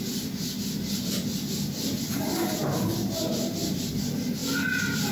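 A whiteboard being wiped clean by hand: faint, repeated rubbing strokes.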